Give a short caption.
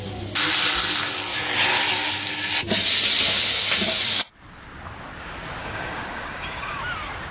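Hot oil sizzling loudly in an aluminium wok as sliced shallots, garlic and red chillies fry for sambal bawang, stirred with a metal spatula.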